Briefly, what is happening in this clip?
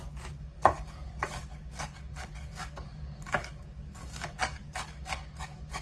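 A chef's knife chopping an onion on a wooden cutting board.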